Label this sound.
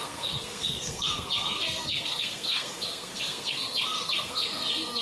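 insect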